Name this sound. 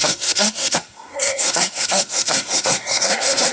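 hand saw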